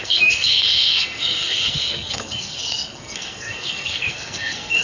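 Small songbirds chirping and twittering in high, quick notes, loudest in the first second and a half and then fainter.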